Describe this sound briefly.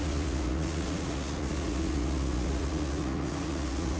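ANCA CNC tool grinder grinding an end mill under a coolant spray: a steady machine hum with a constant tone over a slow, regular throb.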